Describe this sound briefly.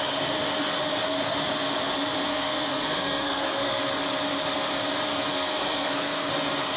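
Epilog Mini 24 35 W CO2 laser cutter running as it cuts 3 mm wood: a steady drone of moving air with a few steady hums underneath, from the machine's fans and air blowers.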